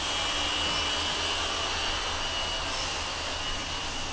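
High-speed rotary polishers running steadily as they cut and buff an aluminum truck body: a steady high whine over a loud hiss.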